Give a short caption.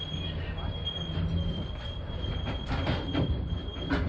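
Open-air fair tram rolling along, heard from its rear trailer car.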